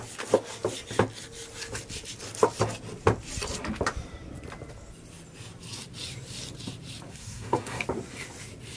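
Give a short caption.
Large knife cutting up a lamb carcass on a wooden board: scraping, rasping strokes through the meat with irregular sharp knocks of the blade and meat against the board.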